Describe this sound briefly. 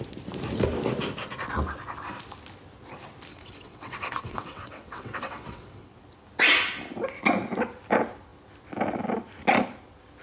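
A Shih Tzu puppy and a pit bull play-wrestling: play growls in irregular bursts.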